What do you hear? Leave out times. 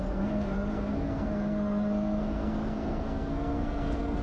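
Rally car's Vauxhall 2.0-litre four-cylinder race engine driven hard on a stage, heard from inside the car: the revs climb and drop again and again through gear changes and lifts, over steady road and tyre noise.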